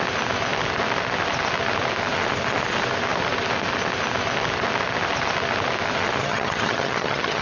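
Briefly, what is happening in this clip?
Heavy rain falling steadily and splashing on a concrete wall top: a dense, even hiss made of countless small drop hits, with no change in strength.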